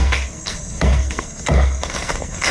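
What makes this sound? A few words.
parang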